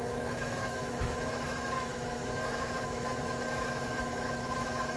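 Electric stand mixer running steadily, its motor giving a constant whine as the flat beater paddle works egg into thick choux pastry dough.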